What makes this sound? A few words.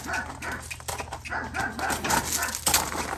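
dog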